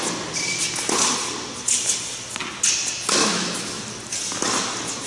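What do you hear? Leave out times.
Tennis ball rally of cross-court backhands.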